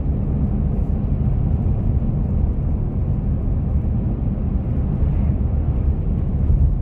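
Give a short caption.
Steady low rumble of a car driving at road speed, heard from inside the cabin: engine and tyre noise on the tarmac.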